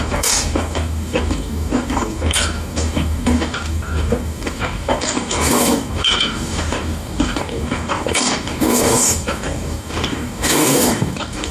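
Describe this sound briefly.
Wet slurping and sucking as a sauce-coated octopus tentacle is drawn into the mouth, with sharp lip smacks and small wet clicks in between. Four louder slurps stand out.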